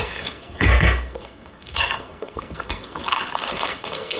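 Cutlery clinking and scraping on glass plates of rice and beans during a meal: a few separate sharp clinks, the loudest about half a second in, between quieter scrapes.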